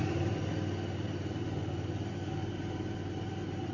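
Aston Martin AMB 001's turbocharged 997 cc 88° V-twin four-stroke engine, freshly started and settling into a steady idle.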